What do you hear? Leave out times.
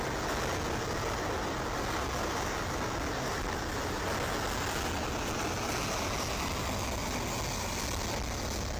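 Debris flow of mud, sand and stones surging down a rocky channel: a loud, continuous rumble of churning slurry and rolling rocks.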